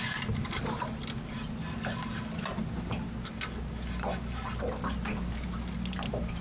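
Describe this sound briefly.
Scattered light clicks and ticks from a spinning reel and rod being worked.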